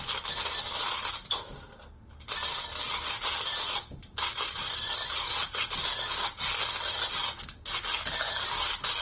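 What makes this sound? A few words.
coffee grinder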